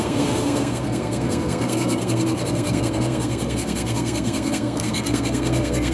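Hand file rasping back and forth across a steel knife blade cut from a car's suspension spring and clamped in a vise, with a steady low hum beneath. The sound changes abruptly near the end.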